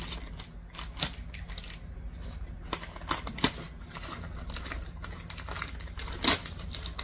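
A bag being opened and rummaged through by hand: faint crinkling and scattered light clicks and rustles over a low, steady hum.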